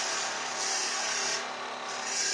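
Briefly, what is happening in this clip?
CNC wood lathe turning a spinning wooden baluster blank: a continuous high hiss of the cutter shaving wood over a faint steady motor hum.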